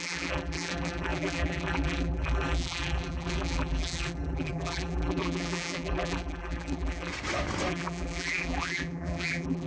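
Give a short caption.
Nylon fishing-rod bag rustling and rubbing as hands handle it and open it, a string of short scrapes and crinkles.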